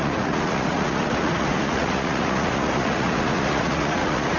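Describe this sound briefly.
Steady rain falling, an even hiss with no breaks or drops in level.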